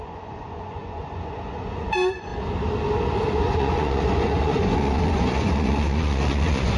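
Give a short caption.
Freight train passing close by. The rumble builds as it approaches.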